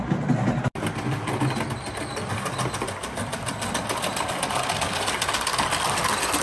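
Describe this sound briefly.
Model electric trains running on their track: a steady small-motor hum with fast clicking of the wheels over the rails.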